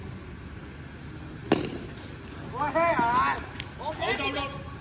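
A single sharp crack of a cricket bat striking a tape ball, about one and a half seconds in, followed by players shouting excitedly.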